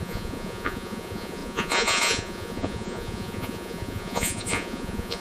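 Kitchen tongs clattering as they are set down on a hard countertop: a quick cluster of clinks a little over one and a half seconds in, with a few lighter clicks later.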